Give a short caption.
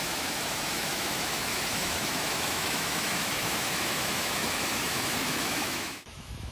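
Waterfall cascading over rock.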